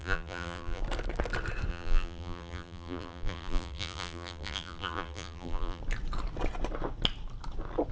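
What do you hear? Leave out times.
Close-miked eating of cooked crab legs: thin shell cracking and crunching between the teeth, with chewing and sucking of the meat and many small crackling clicks.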